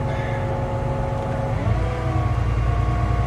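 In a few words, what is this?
tractor engine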